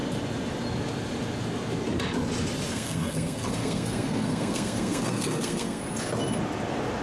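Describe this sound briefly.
1977 KONE inclined elevator cab travelling up its sloping track: a steady mechanical rumble of the running cab.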